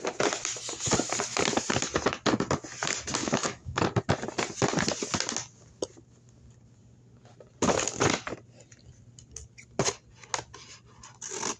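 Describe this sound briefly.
Paper blind bag being cut open with scissors and torn.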